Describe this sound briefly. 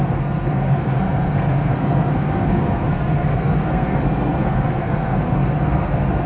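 Steady drone inside an airliner's cabin in cruise flight: engine and airflow noise with a low hum, unchanging throughout.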